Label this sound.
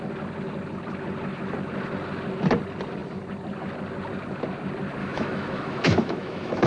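boat engine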